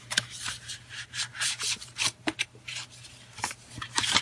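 Fingers rubbing and scraping on a cardboard packaging tray, with irregular scuffs and light taps as it is handled.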